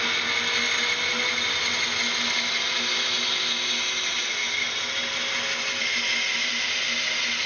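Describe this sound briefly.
Woodworking bandsaw fitted with an M42 bimetal blade, cutting through a dark hardwood board fed on edge: a steady machine whine mixed with the hiss of the blade in the wood.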